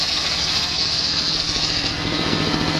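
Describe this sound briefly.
Homemade circular saw bench driven by a stationary engine, running steadily as the blade rips coconut wood into boards.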